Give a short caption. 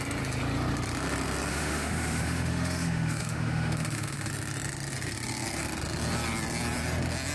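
ATV engine running under steady throttle, heard from a camera mounted on its front rack.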